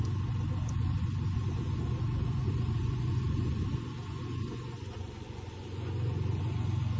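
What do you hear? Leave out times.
A motor vehicle's engine and road noise while driving.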